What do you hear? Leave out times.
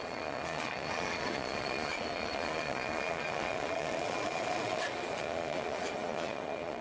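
A GB Railfreight Class 66 diesel-electric freight locomotive passes close by.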